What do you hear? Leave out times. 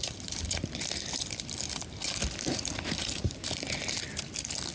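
Slime mixed with shiny metallic foil confetti being squeezed and kneaded by hand.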